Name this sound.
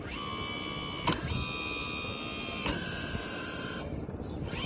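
hydraulic pump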